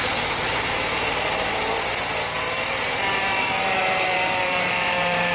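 A 10-inch Tesla turbine running at full throttle with no load on compressed air: a thin whine climbs steadily in pitch through the first half as the rotor speeds up, over a loud, steady rushing hiss of air.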